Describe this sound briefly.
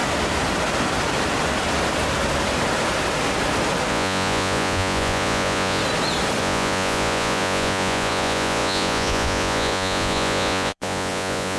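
Steady rushing water, even and unbroken.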